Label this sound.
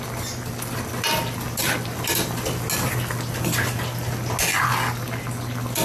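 ladle and wok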